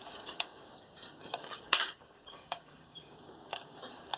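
Scattered sharp clicks and light taps at irregular intervals, the loudest about two seconds in, with no motor running.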